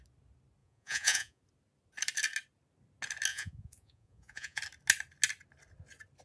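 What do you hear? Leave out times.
Small plastic cupcake and dessert charms clicking and rattling against each other and the walls of a clear plastic box as they are shaken and picked out, in short scattered bursts of clicks.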